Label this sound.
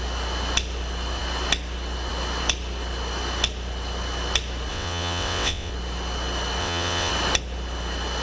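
clicks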